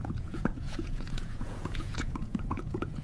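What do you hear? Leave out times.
Close-miked inaudible ASMR whispering with wet mouth sounds: a continuous run of small clicks and crackles, with no clear words.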